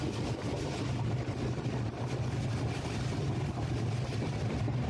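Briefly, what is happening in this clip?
Express passenger train coach running at speed, heard from inside at an open vestibule door: a loud, steady rumble of wheels on the track with rushing air.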